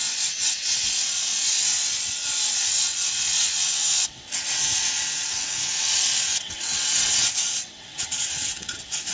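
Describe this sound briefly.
Bench grinder running with a steel scissor blade pressed against its spinning wheel: a steady motor hum under a hissing, scraping grind that swells and eases as the blade is worked. The grind briefly drops out a few times when the blade is lifted off.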